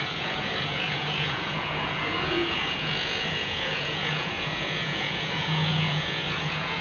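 Cordless pet hair clipper running with a steady buzz as it shears body coat on a Shih-tzu.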